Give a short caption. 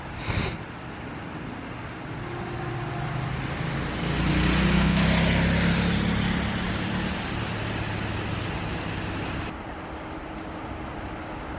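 A train passing on the track.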